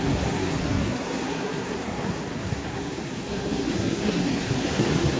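Mediterranean surf breaking and washing up a sandy beach in a steady rush, with wind buffeting the microphone.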